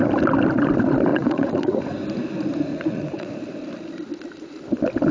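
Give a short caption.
Underwater breathing bubbles from a scuba diver's regulator.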